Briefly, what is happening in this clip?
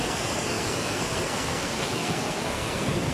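Muddy floodwater rushing in a torrent over a road: a steady, unbroken rush of water.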